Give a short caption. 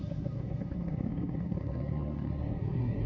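HD3 cafe racer's motorcycle engine pulling through the gears while riding.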